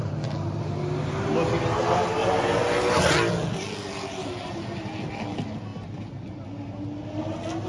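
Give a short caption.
Late Model stock car's V8 engine at full speed on a short oval during a qualifying lap.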